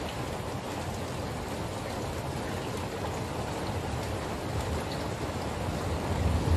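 Steady rain falling, an even hiss, with a brief low rumble swelling about six seconds in.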